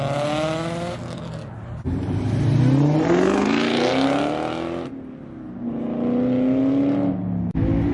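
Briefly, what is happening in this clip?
Cars accelerating hard away from a car meet, one after another. Each engine's pitch climbs steadily and drops back at each upshift before climbing again.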